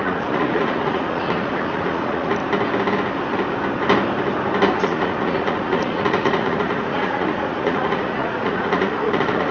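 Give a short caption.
Madrid Cercanías electric commuter train running at speed, heard from inside the carriage: a steady rumble of wheels on rail with scattered faint clicks.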